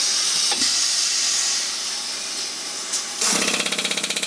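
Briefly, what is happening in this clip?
Abrasive belt grinders running while a robot arm presses a metal casting against the belt to grind off the casting burrs.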